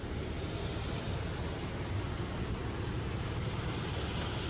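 Airbus A330 airliner noise heard from inside the cabin: a steady rush of jet engines and airflow over a low rumble, during the descent or landing phase.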